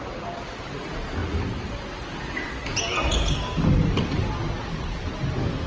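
Dull thuds of feet jumping, landing and running on parkour obstacle boxes, growing heavier in the second half, with faint voices.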